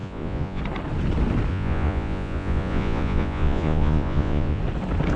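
Mountain bike riding downhill over snow and frozen mud: a steady rush of wind buffeting the microphone, with tyre rumble and scattered short rattles and knocks from the bike over bumps.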